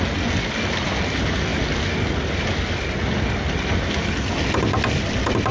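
Steady wind-like ambient noise with a low rumble. About four and a half seconds in come two quick runs of sharp taps: fingers of a leather glove drumming on a table.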